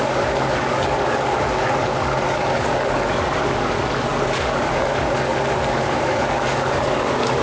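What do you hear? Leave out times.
A pot of khichuri (rice and lentils with vegetables) bubbling on a gas burner, over a steady low hum.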